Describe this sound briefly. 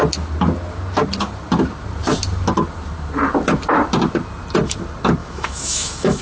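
Dent-puller stud welder gun spot-welding a zigzag pulling wire onto a dented steel car door.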